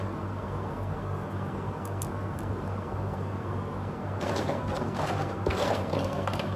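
Small plastic toy spatulas handled, with light clicks and rustling from about halfway through, over a steady low hum.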